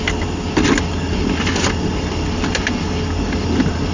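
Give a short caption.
Low steady rumble of a distant diesel freight locomotive approaching, with a few sharp clicks scattered through it.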